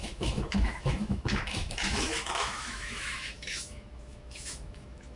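A sheet of A4 paper being folded in half and creased flat by hand against a wooden floor: a few light knocks, then a rustling swipe about one and a half seconds in, then quieter.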